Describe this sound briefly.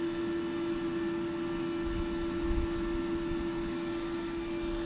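Cooling fan of a Parkside MIG/flux-core inverter welder running steadily with the machine switched on and idle: a steady hum with an even whoosh, quite loud.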